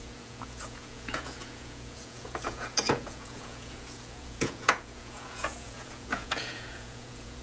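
Light, scattered clicks and taps of metal tweezers against a model railway platform and its thin wires as the wires are pulled down along the posts, the sharpest two about four and a half seconds in, over a steady low hum.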